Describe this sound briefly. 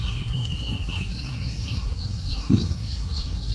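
Birds calling over and over with short, high, dipping chirps, over a steady low rumble, with a few sharp clicks.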